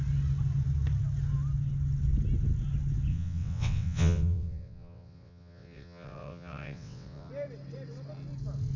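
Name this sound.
motor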